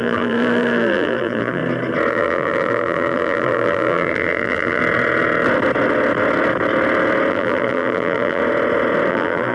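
Mattel Baroom Skiploader toy's battery-powered engine roar: a steady droning roar that drops in pitch about a second in and shifts again twice as the loader works. It is the toy's sound, which gets louder the harder it works.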